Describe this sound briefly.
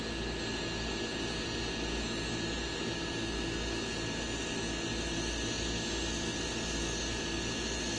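Multirotor drone's motors and propellers humming steadily, a constant whine of several tones over a low, fluttering rumble.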